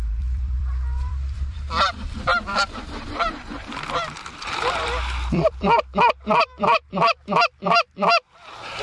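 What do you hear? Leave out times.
Canada geese honking as a flock circles overhead.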